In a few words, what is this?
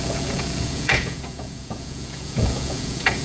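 click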